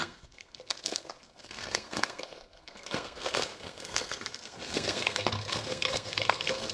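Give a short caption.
Frozen fruit and vegetables knocking and clattering as they are dropped into a plastic personal-blender cup.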